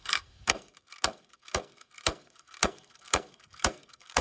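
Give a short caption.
Uberti 1873 Winchester short rifle, a lever-action replica, speed-fired.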